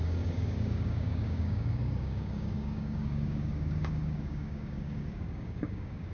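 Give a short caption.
Parked fire apparatus engines idling: a steady low rumble that swells a little and eases off, with no sharp events.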